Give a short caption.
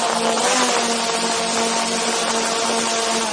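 DJI Mavic 2 Zoom quadcopter's motors and propellers buzzing right by the microphone over a steady hiss of rushing air.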